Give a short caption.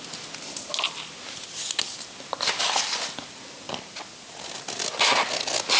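Craft paper and a plastic cup being handled: irregular crinkling and rustling with small clicks, and one sharp click late on.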